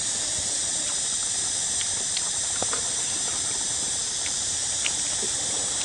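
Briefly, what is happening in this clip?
Steady high-pitched outdoor hiss, with scattered light clicks and taps from a metal ladle against a wok and chopsticks against a coconut-shell bowl.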